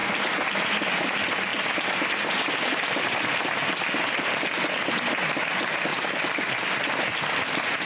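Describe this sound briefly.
Audience applauding steadily after a concert.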